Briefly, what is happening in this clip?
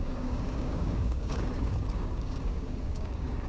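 Wind buffeting the microphone and the tyres of a 2021 Ibis Ripmo 29er mountain bike rolling over a dirt trail, with frequent clicks and rattles from the bike.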